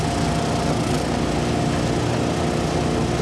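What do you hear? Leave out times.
Small gas engine of an Eastonmade 12-22 wood splitter running steadily at a constant speed, with wood cracking now and then as logs are split on its six-way wedge.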